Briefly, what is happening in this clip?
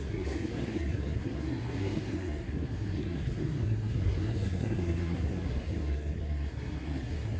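Double-stack intermodal freight train rolling past: a continuous rumble and clatter of steel wheels on the rails from the container well cars.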